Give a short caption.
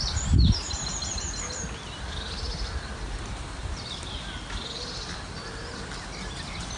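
A horse trotting on a sand arena.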